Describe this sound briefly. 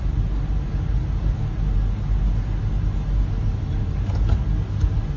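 A steady low rumble.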